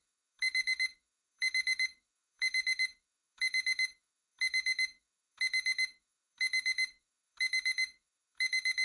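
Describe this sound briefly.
Electric kitchen timer alarm going off.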